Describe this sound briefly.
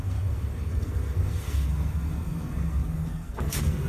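Passenger elevator running as it rises, a steady low rumble and hum.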